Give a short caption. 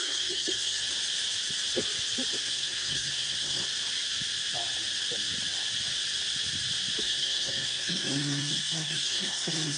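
Insect chorus buzzing in a steady, high-pitched drone.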